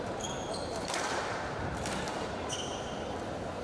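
Squash rally sounds on a court: a sharp ball strike about a second in, with short high-pitched squeaks of court shoes on the wooden floor.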